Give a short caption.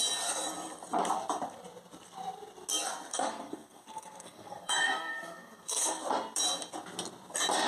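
A steel spatula stirring chicken and potato curry in a metal kadai, scraping and clinking against the pan in irregular strokes throughout, over a light sizzle of the curry cooking down.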